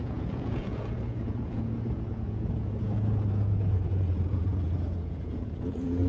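Motorcycle engine running at a steady cruising pitch as a low drone, under wind and road noise. It grows a little louder near the middle.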